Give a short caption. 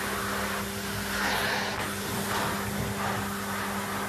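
Numatic Henry HVR200-12 620 W two-speed cylinder vacuum running steadily on high power, a low motor hum under the rush of air, swelling slightly now and then as the older Numatic floor tool is pushed back and forth over carpet.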